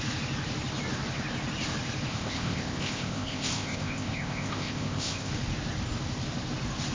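EMD WDP-4 (GT46PAC) diesel locomotive's two-stroke V16 engine roaring steadily under load as the train climbs a gradient, heard as a continuous low drone, with a few faint clicks.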